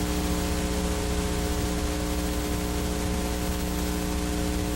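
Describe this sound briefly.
Steady electrical hum with a faint hiss and no other sound.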